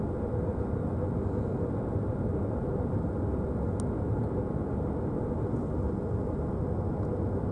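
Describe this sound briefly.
Steady low rumble of a passenger train carriage rolling slowly over the rails, heard from inside the car.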